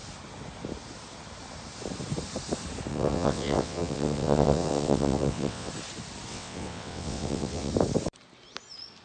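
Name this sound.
wind noise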